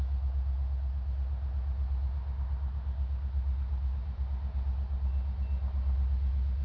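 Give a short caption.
The diesel engine of an approaching EMD SD70ACE locomotive leading a slow freight train: a steady low rumble that grows louder as it nears.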